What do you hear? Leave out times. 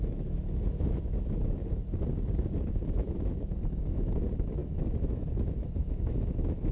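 Vehicle driving at highway speed: steady engine and road noise, with wind on the microphone.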